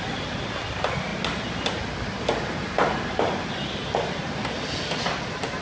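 Hand hammering at a building site: about ten sharp, irregular knocks, the loudest a little past halfway, over a steady background din.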